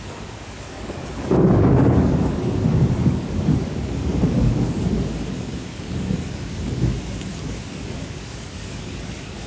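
Thunder rolling over steady rain: a sudden low rumble about one and a half seconds in that swells and rolls for several seconds, then dies away, leaving the even hiss of the rain.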